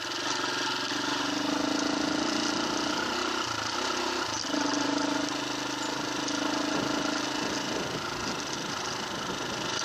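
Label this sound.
motorcycle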